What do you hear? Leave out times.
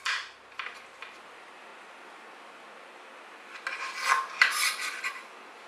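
Kitchen knife slicing cucumber into thin strips on a cutting board.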